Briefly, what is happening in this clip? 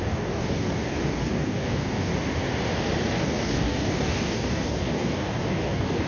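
Ocean surf breaking on a sandy beach.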